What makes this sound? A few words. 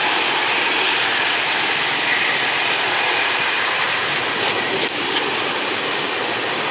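monkey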